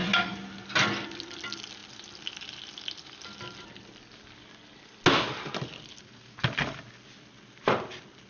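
Hot baking dishes being handled at an open oven: a series of sharp clinks and knocks from glass and ceramic dishes against the wire oven rack and stovetop, the loudest about five seconds in, over a light sizzling from the hot baked fish during the first few seconds.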